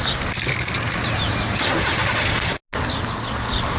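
Outdoor street ambience: a steady rumble of passing traffic with a few faint clicks. The sound cuts out completely for a moment just before the three-second mark.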